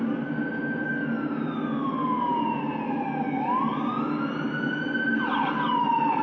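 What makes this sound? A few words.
siren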